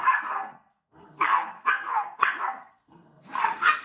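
Yorkshire terrier barking repeatedly: sharp barks in three quick groups with short gaps between them.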